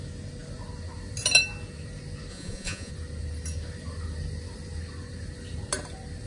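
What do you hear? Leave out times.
A metal fork clinking against a glass mixing bowl while bread slices are soaked and pressed into egg mixture, with soft wet stirring between the clinks. There are about five sharp, ringing clinks.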